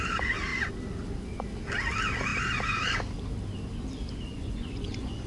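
Spinning reel being cranked in two bursts of about a second and a half each, its gears whirring as line is wound in.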